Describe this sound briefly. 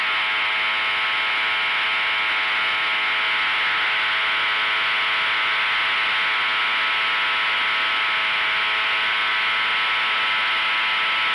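An RC model plane's motor and propeller running, heard from right beside the propeller.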